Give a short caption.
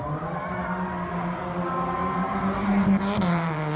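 Rally car engine running hard on a dirt stage.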